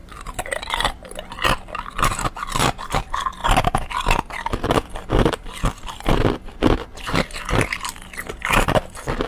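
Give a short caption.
Clear ice cubes bitten and chewed, a continuous run of sharp, irregular crunches, picked up close by a clip-on lavalier microphone.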